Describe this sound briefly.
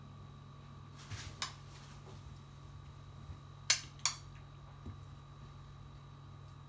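A metal spoon clinking against a bowl a few times as seafood filling is scooped out.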